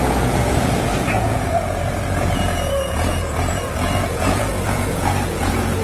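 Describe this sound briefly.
LiuGong backhoe loader's diesel engine running under load while the machine levels gravel with its front bucket. The engine note shifts several times as the throttle and load change.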